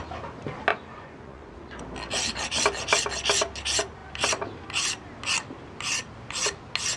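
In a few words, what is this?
rasp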